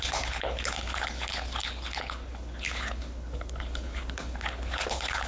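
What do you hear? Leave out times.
Spatula stirring thick cream cheese batter in a glass bowl to work in beaten egg: quick, irregular, wet sticky strokes, in two busy spells with a lighter patch between them.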